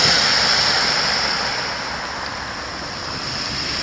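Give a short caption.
Small waves breaking and washing up a pebble beach.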